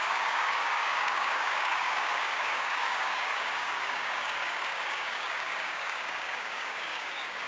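Audience applauding: a dense, even clapping that peaks about a second in and then slowly fades.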